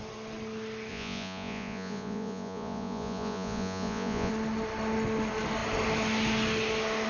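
Battery-powered electric motor running with a steady pitched hum, with a hiss swelling about a second in and again, louder, near the end.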